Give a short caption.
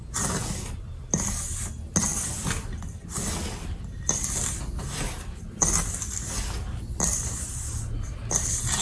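Dry semolina, sugar and baking soda being mixed by hand in a stainless steel bowl.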